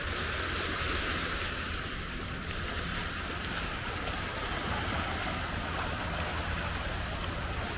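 Steady wind rumbling on the microphone over a continuous wash of sea waves.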